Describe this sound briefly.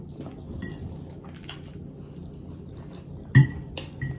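Close-up chewing of a mouthful of spaghetti, with scattered short clicks and clinks of a metal fork against the plate.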